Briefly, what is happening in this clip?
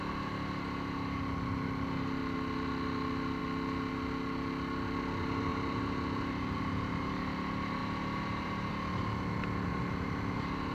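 Ducati 748's V-twin engine pulling as the motorcycle accelerates.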